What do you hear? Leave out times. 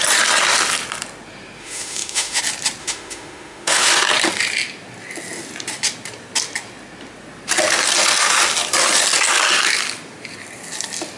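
Plastic scoop digging into a bin of dry perlite and pouring it into a plastic container: gritty, crunching rattles in four bursts, with quieter rustling between.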